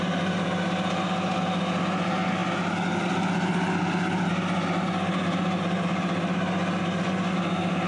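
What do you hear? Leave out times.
Tractor engine running steadily under load, driving a tractor-mounted forage harvester that cuts rice straw and blows it out of its spout. A loud, even drone with higher tones that drift slightly in pitch.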